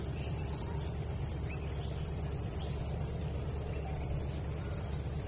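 A steady, high-pitched insect chorus over a low outdoor rumble, with a few faint bird chirps.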